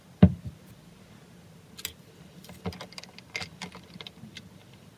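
A glass set down on a wooden tabletop with one low thump, then a scatter of light clicks and taps.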